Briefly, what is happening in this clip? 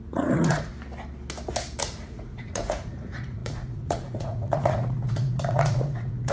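A Malshi (Maltese–Shih Tzu) dog rolls and wriggles on a bath towel after a bath: the towel rustles and scuffs, and paws scrabble on the wooden floor.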